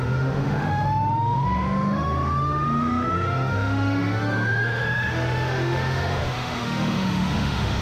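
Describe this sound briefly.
Supercharged V8 in a Nissan Patrol under full throttle on a chassis dyno, revs climbing steadily through the gears with a high whine rising alongside.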